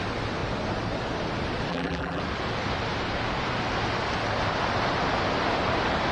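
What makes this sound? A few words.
rapids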